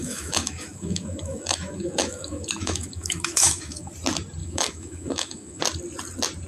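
Raw basmati rice grains being chewed, sharp dry crunches about twice a second, the loudest about halfway through.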